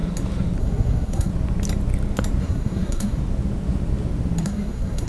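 Computer mouse clicking a few times, scattered single clicks over a steady low electrical hum.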